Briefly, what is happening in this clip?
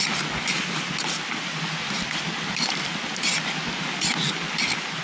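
A utensil stirring food in a small metal camp frying pan, clinking and scraping against the pan at uneven intervals.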